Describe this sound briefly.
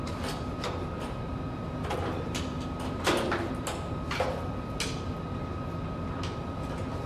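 A steady hum with a faint high whine, overlaid by irregular clacks and knocks, a few of them sharp, as the parts of a table tennis robot and its ball-catch net are handled and set up.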